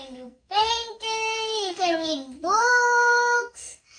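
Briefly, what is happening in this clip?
A young girl singing unaccompanied, in several phrases with long held notes and short breaks between them.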